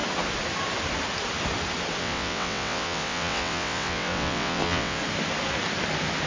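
Steady, even rushing of a waterfall's falling water, with a few faint ticks of footsteps on the trail and a sharper click about four and a half seconds in.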